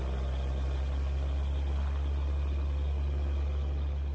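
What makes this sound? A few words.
light aircraft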